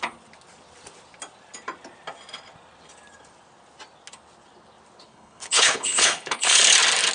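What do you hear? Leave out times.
Metal clinks and taps as a socket is fitted onto a 15/16 torsion-rod nut.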